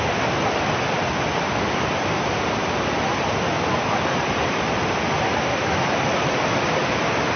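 Steady rush of a stream in flood below a waterfall, water pouring over rocks.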